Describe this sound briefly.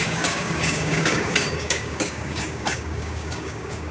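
Passenger coaches rolling past at close range as a train pulls out, their wheels clacking again and again over rail joints and points above a steady rumble.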